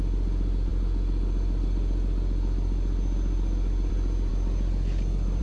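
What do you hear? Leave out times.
A fishing boat's inboard diesel engine running steadily, a constant low drone with an even pulse.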